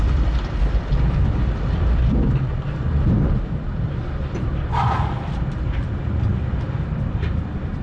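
Heavy knocks and a short metallic clank from a long bar and tools working at a truck's wheel during a wheel change, over a steady low rumble. The knocks come about one and a half to three and a half seconds in, the clank about four and a half seconds in.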